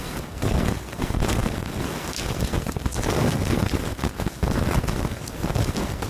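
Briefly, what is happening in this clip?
Crunchy chewing of a firm Nature Valley Sweet and Salty peanut butter granola bar, an irregular crackle of small crunches.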